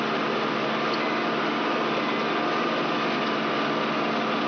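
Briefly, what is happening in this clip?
Ford 7710 tractor's diesel engine running steadily under load while pulling a plough.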